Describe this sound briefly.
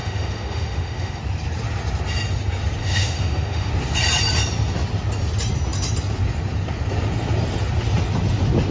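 Double-stack intermodal freight train's loaded well cars rolling past on the rails, making a steady low rumble.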